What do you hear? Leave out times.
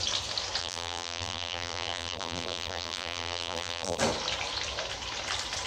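Diced green capsicum cubes sizzling in hot oil in a nonstick frying pan, a steady crackling hiss as they are lightly sautéed to take off their rawness.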